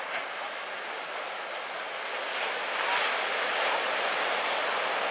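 Rushing noise of small breaking surf, swelling louder about halfway through and holding there.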